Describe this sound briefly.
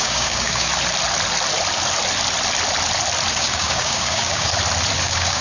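Steady rush of flowing water, even and unchanging.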